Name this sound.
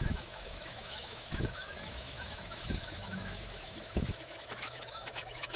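metal tubing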